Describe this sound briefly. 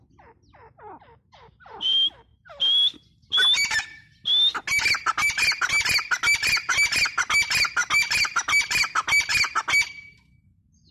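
Grey francolins calling.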